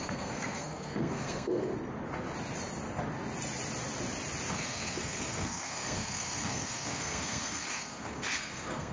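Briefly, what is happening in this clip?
Push broom sweeping the wooden floor of an empty semi trailer: long stretches of bristles scraping with a steady hiss, broken by sharp knocks of the broom head against the floor and walls.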